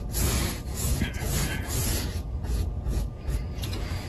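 Paintbrush loaded with white gesso stroked back and forth across a textured canvas: a run of scratchy brushing swishes that thin out about halfway through.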